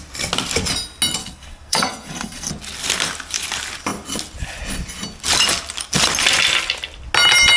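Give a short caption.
Old brickwork and hard 3-to-1 sand-and-cement mortar being broken out with a steel bar and by hand: irregular knocks, scrapes and clinks as bricks and rubble are levered loose and dropped.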